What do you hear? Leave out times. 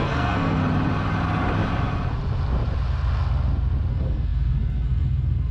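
1995 Chevy Tahoe driving, recorded from under the truck.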